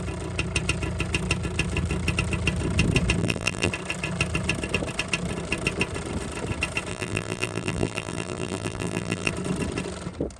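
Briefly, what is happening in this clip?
1986 Yamaha Tri-Z's 250 cc two-stroke single-cylinder engine running.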